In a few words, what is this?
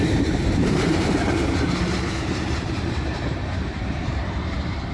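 freight train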